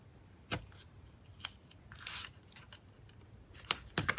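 Double-sided tape being pulled off its roll and torn off by hand, with faint clicks and a short tearing rasp about two seconds in, and light rustling of paper card being handled.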